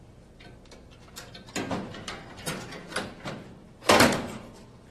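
Stainless steel control panel of a gas range being slid and seated onto its front brackets: faint metal scrapes and light knocks, the loudest a scrape about four seconds in.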